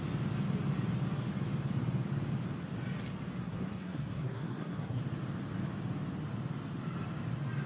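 Steady outdoor background noise: a low rumble under a high, even hiss, with one brief click about three seconds in.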